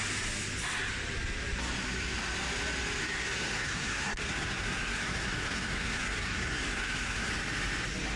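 Steady hissing machine-hall noise with a low rumble underneath, briefly louder about half a second in.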